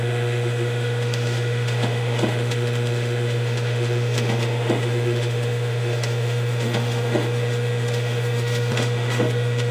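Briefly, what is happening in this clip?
Cozzoli FSV50 vial filling and stoppering machine running: a steady motor hum under continual light mechanical clicking.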